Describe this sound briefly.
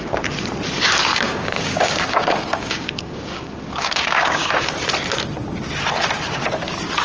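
Sheets of paper rustling in short, irregular bursts as a stack of handwritten letters is leafed through.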